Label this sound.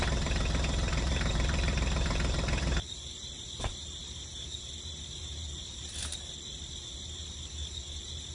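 motor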